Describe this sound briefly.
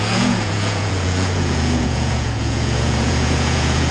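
Racing hovercraft's engine and fan heard from on board, running loud and steady.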